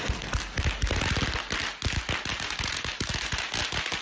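A kothi (ground flower-pot firework fountain) spraying sparks and going off in a dense, irregular string of sharp crackling pops, several a second. It bursts like a firecracker rather than burning as a quiet fountain.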